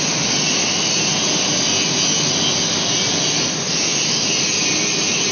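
Steady, loud industrial machinery noise: an unbroken high hiss with no rhythm or breaks.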